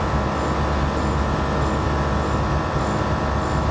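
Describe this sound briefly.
A 1989 Chevy Suburban idling, with the compressors of its air bag suspension running.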